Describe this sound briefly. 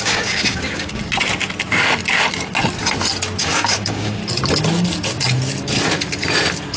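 Steel mason's trowel and float scraping and smoothing wet concrete on stair steps, a run of irregular scrapes and light clicks.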